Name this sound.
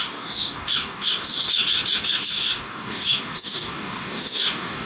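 house sparrow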